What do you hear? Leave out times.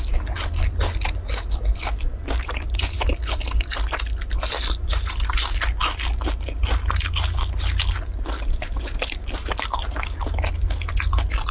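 Close-up crunching and chewing of crisp-crusted fried rice cakes: a dense run of irregular crunchy bites and chews, over a steady low hum.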